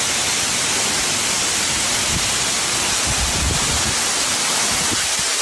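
A steady rushing hiss throughout, with a few soft low bumps around the middle. The sound cuts out for an instant just after the start.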